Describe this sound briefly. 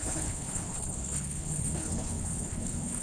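Insects buzz steadily at a high pitch.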